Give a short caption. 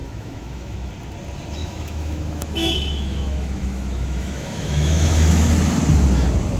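Road traffic.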